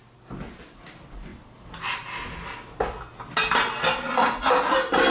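A 255 mm TCT saw blade clinking and scraping against the metal parts of a sliding mitre saw as it is fitted onto the arbor. Faint handling for about two seconds, then a run of metallic clatter, loudest near the end.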